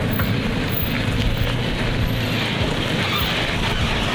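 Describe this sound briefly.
Off-road 4x4 moving along a rutted dirt trail: a steady low engine hum under loud, constant rumbling and buffeting.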